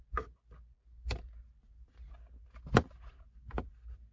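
A hand tool clicking and tapping against the plastic trim of a car's center console as it is worked at to pry a part loose: about five short, faint, sharp clicks at uneven spacing, the loudest about two and a half seconds in.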